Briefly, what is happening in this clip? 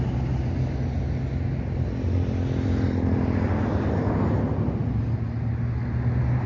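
Road traffic.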